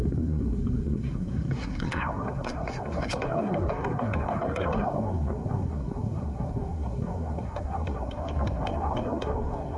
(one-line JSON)
{"title": "Green Bridge, Brisbane permanent installation", "latitude": "-27.50", "longitude": "153.02", "altitude": "3", "timezone": "GMT+1"}